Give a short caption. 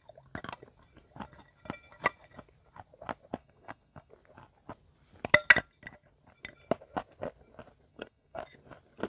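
Chalk coated in clay paste being bitten and chewed close to the microphone: dense, irregular crisp crunches and snaps, with brittle pieces clinking against the bowl as they are handled.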